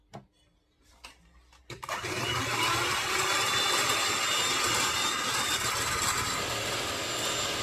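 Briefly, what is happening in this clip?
Electric hand mixer switched on after a few light clicks of handling, running with a steady motor whine as its beaters whip cold cream.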